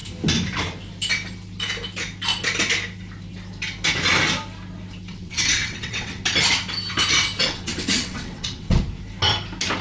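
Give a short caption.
Dishes, pots and metal cutlery clattering and clinking in irregular knocks, over a steady low hum.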